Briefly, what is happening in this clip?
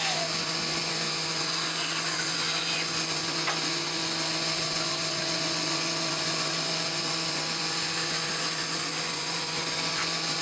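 Bandsaw running with a steady hum while its blade cuts through a thick block of wood.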